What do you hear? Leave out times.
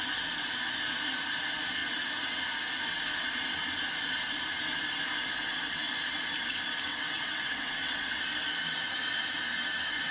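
Compressed air rushing steadily through a hyperbaric diving chamber: a loud, even hiss with several steady tones in it.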